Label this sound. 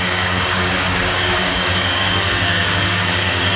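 drone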